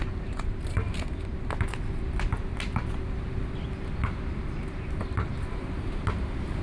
富世村, Sioulin Township - Playing basketball
Birdsong, Playing basketball, The weather is very hot, Traffic Sound, Aboriginal tribes
Binaural recordings
Hualien County, Taiwan, 27 August 2014